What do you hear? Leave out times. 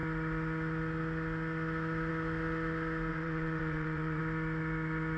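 Multiplex EasyStar RC plane's electric motor and pusher propeller running steadily, heard from on board as a whine made of several tones.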